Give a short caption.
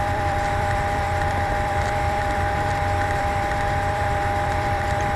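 Steady hiss and low hum with a constant high whine: the background noise of the recording itself, with no distinct sound standing out.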